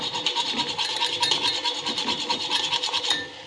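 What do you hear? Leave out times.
Wire whisk stirring quickly in a stainless steel pan of hot milk and melted jaggery, its wires scraping the pan in a fast, even rhythm.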